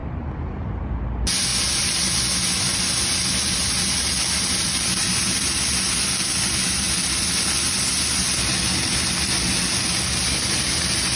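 Thin strips of meat frying in a pan: a steady sizzle that starts abruptly about a second in, after a low background rumble with two small clicks.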